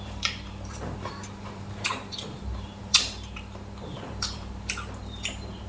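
Metal spoon and chopsticks clicking against a stainless steel bowl while scooping rice and fish: sharp, separate clicks at irregular intervals, about one a second, the loudest about halfway through. A steady low hum runs underneath.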